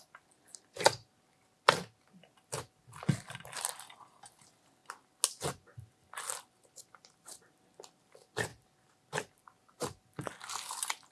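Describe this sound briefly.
Hands kneading, squeezing and pulling apart a large mass of glossy slime mixed with clay, glitter and crushed makeup: a dense, irregular run of sticky clicks and pops, with several longer crackling stretches as the slime is stretched and torn.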